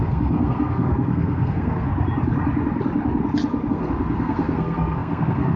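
Steady low rumble of street traffic with an engine running, and one brief high tick about three and a half seconds in.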